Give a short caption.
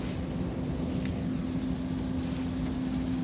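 Combine harvester running steadily, a continuous engine and machinery drone with a low hum.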